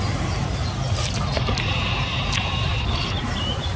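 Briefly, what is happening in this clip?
Goat bleating.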